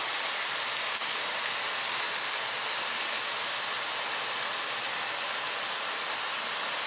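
Bacon sizzling steadily in a hot frying pan, with a few light clicks as metal tongs turn the strips.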